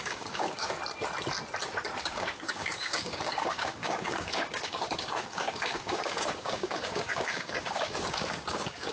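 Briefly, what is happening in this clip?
Pigs eating wet feed (slop) from a trough: a dense, unbroken stream of wet chomping, smacking and slurping.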